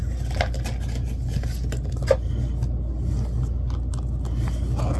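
A few faint clicks and rustles of small objects being handled over a steady low hum. One sharper click comes a little over two seconds in.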